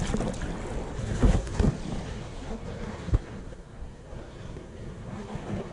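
Shallow surf washing and splashing around wading legs, with wind buffeting the microphone and a few dull thumps about one and a half seconds in and again near the middle.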